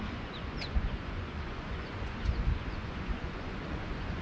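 Wind rumbling on the microphone, with birds calling over it in short, high, falling chirps and a sharp click near the end.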